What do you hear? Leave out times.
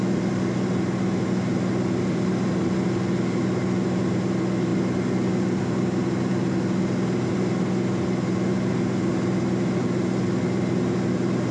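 Cessna P210 Centurion's engine and propeller droning steadily in flight, heard from inside the cabin, at an even pitch and level with no power changes.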